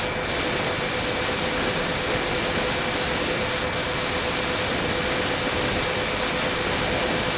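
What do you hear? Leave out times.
Electric motor and propeller of a radio-controlled model plane running steadily, heard from its onboard camera: a steady whine over a rush of air noise.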